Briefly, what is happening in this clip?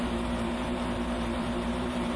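Steady hum of a room air conditioner running.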